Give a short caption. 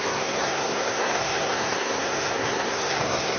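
Dustless wet abrasive blasting nozzle hissing steadily at full flow as the water-and-grit jet strips paint from the armoured hull of an FV434.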